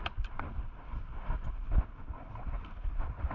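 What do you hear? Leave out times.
Rocky Mountain Instinct mountain bike being ridden over rough cross-country trail, with wind buffeting the camera microphone and the bike rattling and clicking over the ground.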